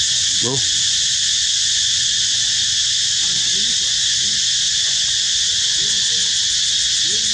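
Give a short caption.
Loud, steady, high-pitched chorus of insects shrilling without a break.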